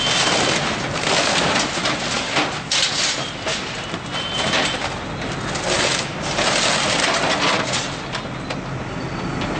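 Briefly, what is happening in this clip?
JCB backhoe loader's bucket tearing down a brick wall and shop front: masonry, wood and sheet metal crashing and clattering with many cracks and scrapes, over the steady running of the machine's engine.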